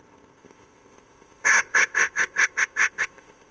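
Duck call blown close by: starting about one and a half seconds in, eight loud quacks in quick succession, each a little quieter than the last, in the falling cadence of a hen mallard call.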